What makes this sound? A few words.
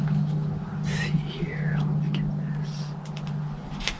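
hand handling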